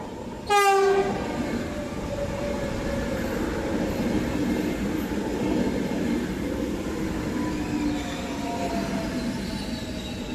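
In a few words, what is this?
train horn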